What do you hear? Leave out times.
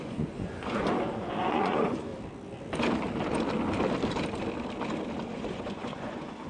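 Mountain bike riding down a dirt jump trail: a steady rush of tyre noise and wind on the action camera, with a few brief lulls as the wheels leave the ground over the jumps.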